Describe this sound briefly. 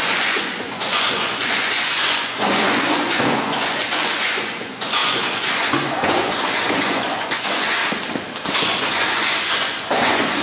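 Gossamer TE-700W tray erector running, folding corrugated cardboard blanks into P84-style trays: a fast, continuous clatter of knocks and taps from the forming mechanism.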